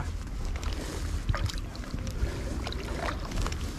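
Light sloshing and small splashes of water as a hooked wels catfish stirs at the surface in the shallows, with a few short sharp splashes and a steady low rumble of wind on the microphone.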